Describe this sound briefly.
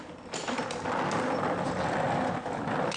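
Hand tools and Torx bits clinking and knocking as they are taken from a tool chest and fitted: a scatter of sharp clicks.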